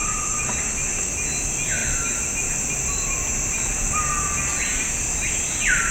Tauary (Amazonian Rainforest) - Screaming Piha in the Amazonian Rain Forest